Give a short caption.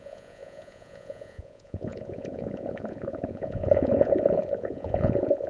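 Scuba diver breathing through a regulator underwater: long stretches of bubbling exhalation alternating with a short hissing inhale through the regulator, about four breaths in all.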